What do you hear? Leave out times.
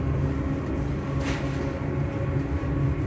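Hitachi Class 385 electric multiple unit running, heard from inside the vestibule: a steady low rumble with a steady hum of tones from the traction motors.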